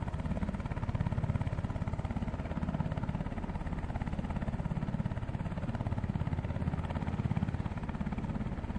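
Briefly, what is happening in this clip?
Sikorsky UH-60 Black Hawk helicopters running, with the steady beat of the main rotors and the noise of their twin turboshaft engines, loud and continuous as one helicopter flies in low and descends to land.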